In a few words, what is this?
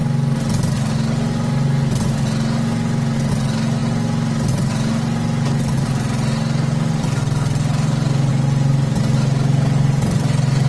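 backhoe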